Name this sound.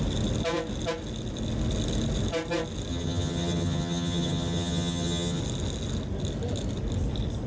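bus horn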